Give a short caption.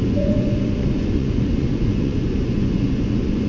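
Steady low rumble inside the cabin of a Boeing 777-200LR as its GE90 engines run while it taxis for takeoff.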